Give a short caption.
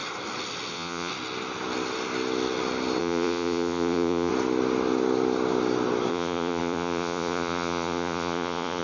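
An ATR 72-600's twin turboprop engines running as the airliner taxis and turns, a steady propeller drone.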